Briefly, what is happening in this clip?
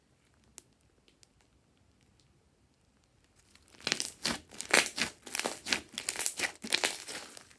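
Glossy slime being squeezed and kneaded by hand.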